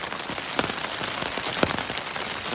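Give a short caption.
Steady rain falling on the fly of a Zpacks Altaplex tent, a Dyneema-fabric shelter, heard from inside, with many sharp single drop hits on the fabric.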